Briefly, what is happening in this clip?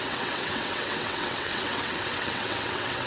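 A small stream running steadily, its water splashing over a low rock step, with a few faint knocks now and then.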